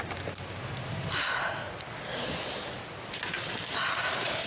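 Light handling sounds: soft rustling, then a quick run of small metallic clicks and jingles over the last second and a half, as a purse with a metal chain strap is gathered up.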